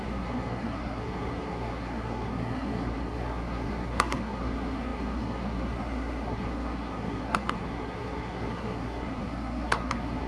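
Push-buttons on a handheld ESC programming box being pressed, heard as four sharp double clicks spread a few seconds apart over a steady low hum.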